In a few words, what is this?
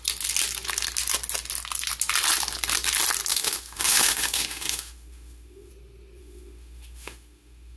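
booster pack wrapper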